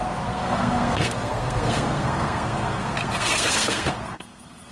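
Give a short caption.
Cordless drill-driver running at low speed, backing small screws out of an alternator's rear rectifier end, with a few short clattering bursts.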